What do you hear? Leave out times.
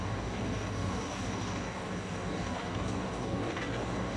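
A freight train passes close by: the EMD diesel locomotive's engine runs steadily under load while wheels click over rail joints and the cars roll past.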